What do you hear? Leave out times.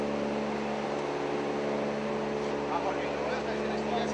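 Helicopter engine and rotor drone heard inside the cabin.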